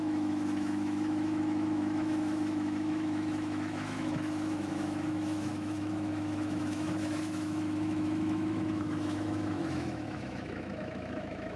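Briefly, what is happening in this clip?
Wide-beam narrowboat's inboard engine running after a cold start, with its wet exhaust outlet at the stern spitting water and vapour into the canal with a splashing sound.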